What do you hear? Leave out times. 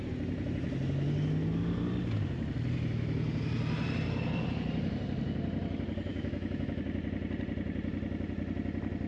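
Motorcycle engine running while riding.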